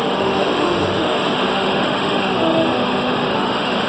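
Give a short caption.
BMW 2.0-litre turbocharged petrol engine idling steadily and evenly after a new timing chain has been fitted, running smoothly with the camshaft timing fault cleared.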